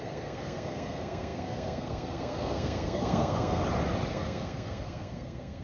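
Ocean surf breaking on a sandy beach, a steady rush of water that swells as a wave crashes close to shore about midway, then eases.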